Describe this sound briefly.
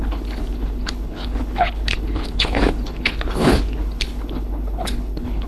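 Close-miked eating of stir-fried wide flat noodles through a clip-on microphone.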